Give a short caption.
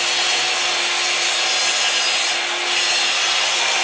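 Angle grinder with an abrasive cut-off wheel cutting through a metal rod: a loud, steady, high-pitched grinding that starts abruptly.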